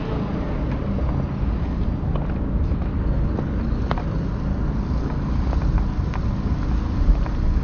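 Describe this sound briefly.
City traffic going by.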